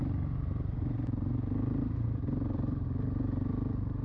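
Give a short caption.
Single-cylinder dual-sport motorcycle engine running at a fairly steady pace, its note shifting only slightly.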